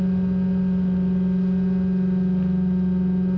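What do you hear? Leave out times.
SAB Goblin 500 RC helicopter in flight, heard from a camera on its tail boom: its rotors and motor give a steady hum that holds one pitch, with a low rumble that comes and goes underneath.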